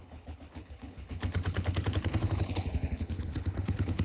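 1934 Harley-Davidson alcohol speedway racer's single-cylinder engine firing off a push start and running with rapid exhaust pops. It gets louder about one and a half seconds in as the bike pulls away under power.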